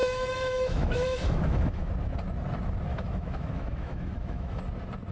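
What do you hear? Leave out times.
Train of wagons running by.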